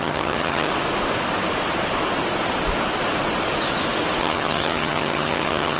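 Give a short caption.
Shallow mountain river running over stones, with a person wading across it.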